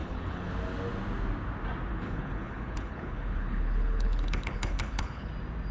old casino, Glavni Trg, Maribor - room ambience, traffic waves, squeaking windows
listening to waves of traffic around Glavni Trg, various squeaking windows, inside a former casino, 1st floor. The building is used as a Cafe and project space.
(SD702, Audio Technica BP4025)
Maribor, Slovenia